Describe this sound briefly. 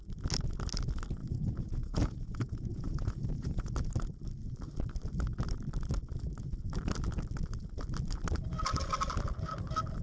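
Wind rumble on the camera's microphone and the rattle and clatter of a Specialized Stumpjumper 6Fattie mountain bike rolling fast over wet forest singletrack, with frequent knocks as the tyres hit roots and stones.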